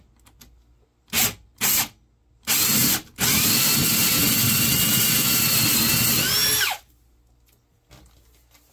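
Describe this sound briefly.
Power drill boring a hole through a table top: several short bursts of the motor.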